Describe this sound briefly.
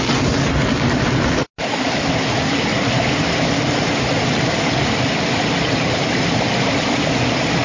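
Shallow rocky stream flowing steadily.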